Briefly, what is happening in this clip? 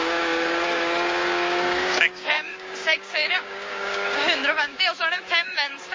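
Rally car engine heard from inside the cabin while driving hard on a snowy stage. The revs climb slowly in long pulls and drop off sharply a few times, over a steady hiss of tyre and road noise.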